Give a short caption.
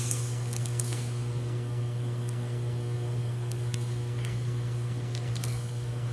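Steady low hum throughout.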